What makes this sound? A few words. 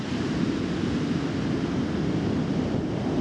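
surf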